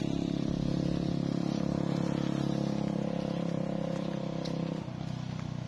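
Vehicle engine running steadily while riding along a road, slowly fading; its low note thins out about four and a half seconds in.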